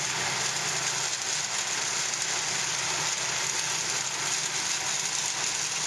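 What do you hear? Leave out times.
Orec AHRC662 walk-behind flail mower running steadily under load as it mows through tall grass and weeds, its engine sound mixed with a dense, even rushing noise from the cutting.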